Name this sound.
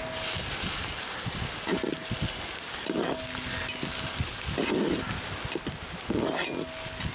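frying food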